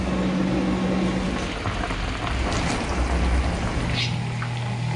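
A large aluminium stockpot of orange peel in sugar syrup boiling vigorously: a steady bubbling, hissing noise, with a low steady hum underneath.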